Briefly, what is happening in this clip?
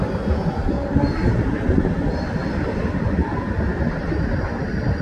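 Freight cars of a Canadian National manifest train rolling along the rails with a steady rumble, with faint high-pitched wheel squeal now and then.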